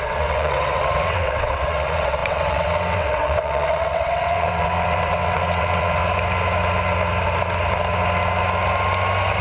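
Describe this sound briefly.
Honda CBR1000RR Fireblade's inline-four engine, heard along with wind and tyre noise.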